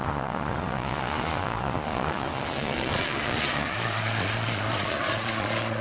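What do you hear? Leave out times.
Twin-engine turboprop aircraft passing on the runway.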